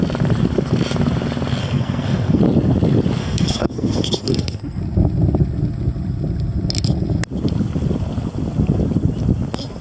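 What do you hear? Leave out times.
A motorboat engine running steadily, with wind on the microphone.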